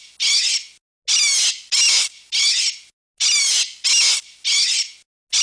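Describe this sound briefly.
Gulls calling.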